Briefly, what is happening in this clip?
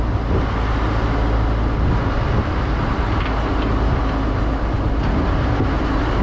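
Ruston-Bucyrus 22RB dragline's engine running steadily with a deep, constant rumble.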